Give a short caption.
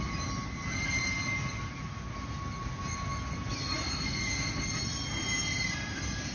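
A long freight train of covered hopper wagons rolling past with a continuous low rumble. High steady squealing tones from the wheels on the rails come and go throughout.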